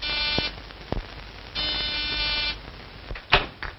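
Electric door buzzer sounding twice: a short buzz, then a longer one of about a second. A click falls between them, and a sharp knock near the end is louder than either buzz.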